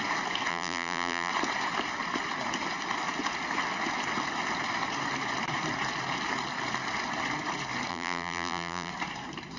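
A large crowd applauding steadily, the clapping dying away near the end.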